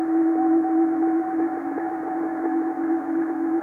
session at adhishakti residency - tubular bells on cassette
recording during a rainy week at adhishakti theater arts center - winter 2007-08